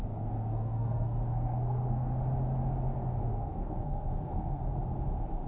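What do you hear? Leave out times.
Driving noise of a Kia Optima Plug-in Hybrid heard from inside the cabin: steady low road and tyre rumble that slowly grows louder.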